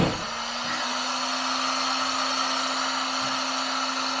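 Electric heat gun switched on with a short knock, then running steadily, a fan whir with a steady hum, as it shrinks heat-shrink tubing onto cut wire ends.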